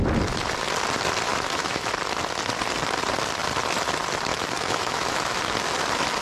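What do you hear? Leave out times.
Heavy rain pattering steadily on a nylon tent fly, heard from inside the tent as a dense hiss of countless drop strikes. A low wind rumble fades out in the first moment.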